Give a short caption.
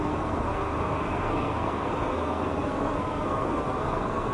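Steady road and engine noise of a car cruising on a highway, heard from inside the cabin through a dashcam's microphone.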